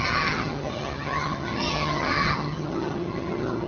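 A crowd of young schoolchildren shouting and calling out, with high voices rising over a noisy babble, the loudest calls near the start and in the middle.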